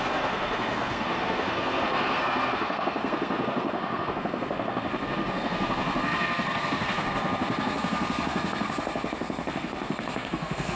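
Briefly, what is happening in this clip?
CH-47 Chinook tandem-rotor helicopters taking off and climbing away: a loud, steady rotor chop over turbine engine noise.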